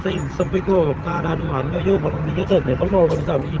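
A man talking, over a low steady background rumble.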